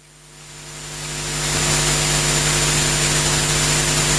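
Steady electrical hum and hiss from the sound system, fading in over about two seconds after an abrupt cut.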